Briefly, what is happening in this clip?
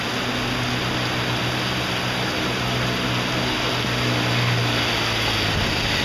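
Heavy rain pouring steadily.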